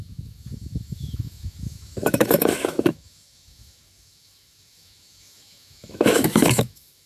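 Crackling rustle of hair being handled close to the microphone: soft handling noise for the first few seconds, then two short, sharp bursts of crackle about four seconds apart.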